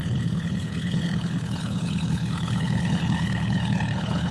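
Outboard motor idling: a steady low hum.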